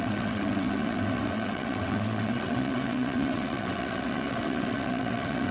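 Steady hum inside a stationary car's cabin with the engine running, a few steady tones over an even rush, typical of an idling engine and the air-conditioning blower.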